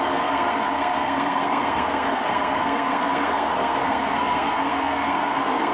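Boxford metal lathe running steadily while an indexable insert takes a light, conservative cut across the rough, saw-cut end of a hardened tool-steel bar. Because the rough face makes this an interrupted cut, it is hard on the insert.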